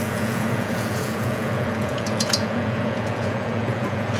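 Mussels and razor clams cooking in a pan of broth over a gas burner: a steady hiss and hum of the flame and steam, with a few quick clinks of shells against the pan a little past halfway as the pan is moved.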